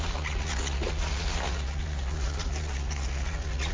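Thin plastic wrapping being pulled and crinkled off a hard camera case in a few faint rustles and clicks, over a steady low electrical hum that is the loudest thing heard.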